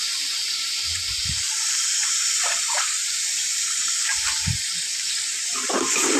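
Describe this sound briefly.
Browned onions sizzling and simmering in oil and water in a large aluminium pot, a steady hiss.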